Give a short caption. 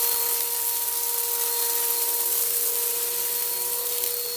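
Bissell Helix Turbo bagless upright vacuum running with a steady motor whine, its suction noise swelling and easing as it is pushed back and forth over carpet, with crunchy debris rattling up the nozzle. One sharp click late on.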